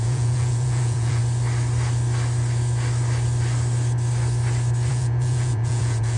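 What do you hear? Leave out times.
Airbrush spraying paint in a steady hiss.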